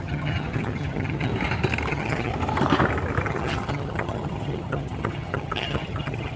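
Table tennis ball in a rally on an outdoor table: sharp clicks off the bats and the table, about one a second, over a steady background hum.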